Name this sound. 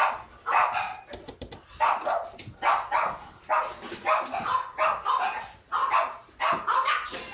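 dog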